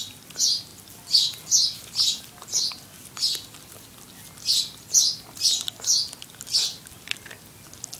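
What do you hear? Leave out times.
Shetland sheepdog licking a hard lollipop.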